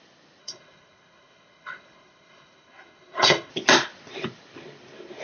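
A few faint, short clicks, then two loud, sharp noises in quick succession about three seconds in, followed by faint low mumbling.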